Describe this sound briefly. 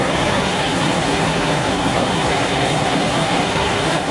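Okuma LFS15-2SP twin-spindle CNC turning center running under power.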